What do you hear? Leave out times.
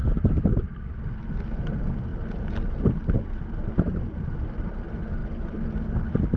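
Wind rushing over the microphone of a bicycle-mounted camera while riding, with low road rumble and frequent short knocks from the bike over the street surface.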